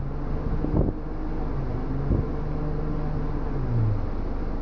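Electric vehicle winch motor running in a short burst to tighten the line: a steady hum that drops in pitch and stops about four seconds in, heard from inside the cab over the vehicle's running engine. Two short knocks sound during the pull.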